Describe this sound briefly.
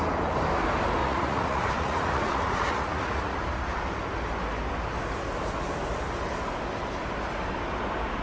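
Boeing 767 airliner's Rolls-Royce RB211 jet engines running steadily on final approach.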